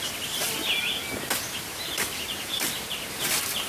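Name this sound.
hoe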